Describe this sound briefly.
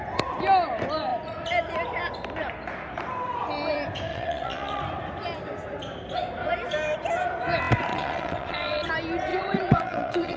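Basketball game in a gym: a ball bouncing on the hardwood court amid the crowd's voices and chatter, with a few sharper knocks.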